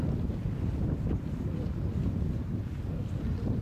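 Wind buffeting the microphone: an uneven low noise that runs on steadily.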